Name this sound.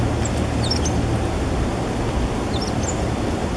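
songbird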